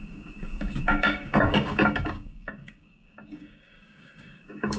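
A series of small, quick clicks and ticks from hands handling a bobbin holder and thread at a fly-tying vise, mostly in the first half, with one more near the end, over a faint steady high-pitched whine.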